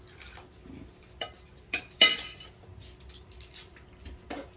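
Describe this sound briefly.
Fork and spoon clicking and scraping against a dinner plate while eating.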